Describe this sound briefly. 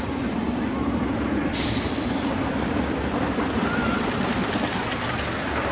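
Roller coaster machinery with a steady low rumble and hum.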